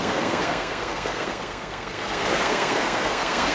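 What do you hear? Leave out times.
Ocean surf.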